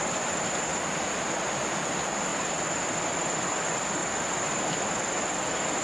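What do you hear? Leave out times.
Insects trilling steadily at a high pitch.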